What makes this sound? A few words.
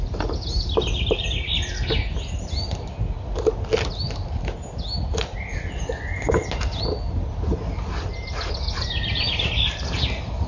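campfire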